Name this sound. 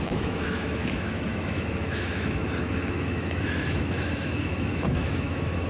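car door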